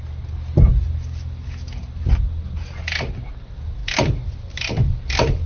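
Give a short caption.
Metal hand tools clinking and knocking against the car's suspension parts as bolts are worked loose.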